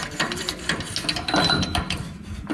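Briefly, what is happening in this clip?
Metal clicks and scraping as a large socket is turned by hand on a trailer axle's spindle nut.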